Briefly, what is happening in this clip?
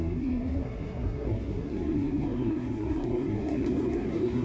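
Sotetsu 9000 series electric train running.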